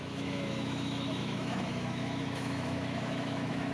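A small engine running steadily at a constant speed, likely powering the concrete mixer for the slab pour.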